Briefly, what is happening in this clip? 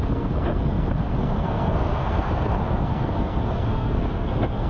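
Wind buffeting the microphone of a camera on a road bicycle moving at about 25–29 mph: a loud, steady rush and rumble.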